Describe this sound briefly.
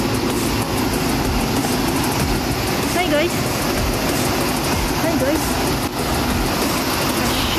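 Steady city street noise, a constant traffic rumble, with faint voices of people passing by.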